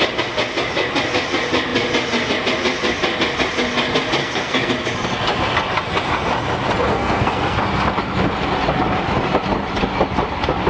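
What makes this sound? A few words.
steam train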